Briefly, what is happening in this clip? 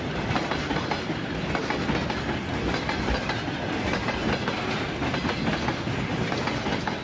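Long freight train of loaded flatcars rolling past close by: a steady rumble and rattle of wheels on rail with clickety-clack over the joints.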